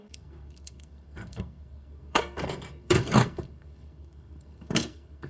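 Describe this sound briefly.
A stainless steel steamer pot and its lid being handled on a gas stove.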